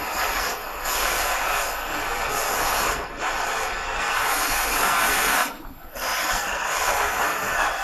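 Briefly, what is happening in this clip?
Hot air rework station blowing a steady hiss of air onto a chip, with a few brief dips, as the part is heated to reflow it onto the circuit board.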